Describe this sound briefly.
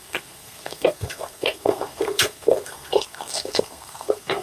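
Biting and chewing a buttered-toast sandwich of spam, egg and lettuce: a continuous run of crisp crunches from the toasted bread and crunchy lettuce.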